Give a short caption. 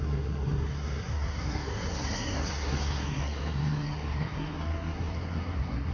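Steady low drone of running vehicle engines with street traffic noise.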